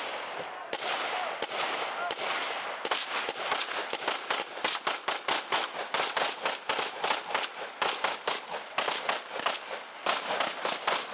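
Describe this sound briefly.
Rapid gunfire: a dense burst of overlapping shots.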